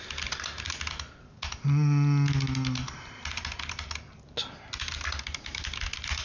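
Typing on a computer keyboard: quick runs of key clicks with short pauses. About two seconds in, a man's voice hums a low 'mm' for about a second, the loudest sound here.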